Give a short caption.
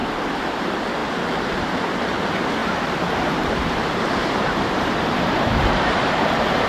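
Shallow rocky stream rushing in rapids below road culvert pipes: a steady rush of water.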